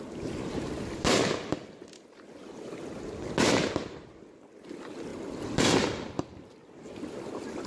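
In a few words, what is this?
fireworks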